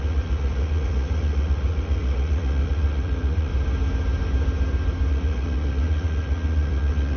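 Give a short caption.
Freight train rolling past: a steady, heavy low rumble with a faint steady whine over it.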